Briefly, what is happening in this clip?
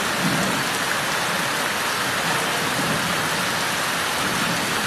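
Steady rain falling on mango leaves and the ground, with low rumbles now and then through the first part.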